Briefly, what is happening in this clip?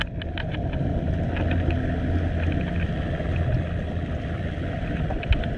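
Muffled underwater noise heard through a camera's waterproof housing: a steady low rumble and hum, broken several times by short bursts of air bubbles rising from divers' helmets and regulators.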